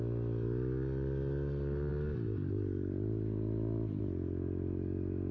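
Pit bike's small single-cylinder engine heard from the rider's seat, rising in pitch under throttle for about two seconds, then dropping back as the throttle eases and pulling again at a steadier pitch. The sound cuts off abruptly just before the end.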